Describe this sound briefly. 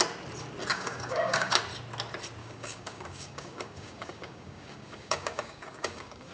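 Socket wrench turning the valve cover nuts down on a Toyota 3S-FE engine: scattered metallic clicks and clinks at irregular intervals.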